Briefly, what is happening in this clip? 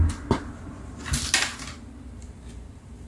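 Handling noise from hand-knitting with wooden needles and fine yarn.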